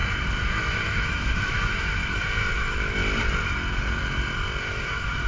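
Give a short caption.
Single-cylinder dual-sport motorcycle engine running under way, its note rising and falling again and again as the throttle is opened and closed.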